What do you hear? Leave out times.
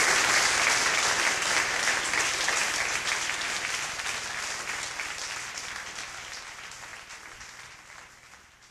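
Concert audience applauding after a trombone ensemble piece.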